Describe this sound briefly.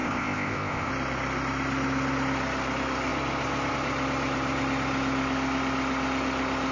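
Heavy water truck's engine idling steadily.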